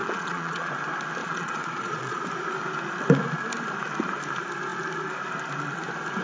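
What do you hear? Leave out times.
Underwater noise picked up by a submerged camera.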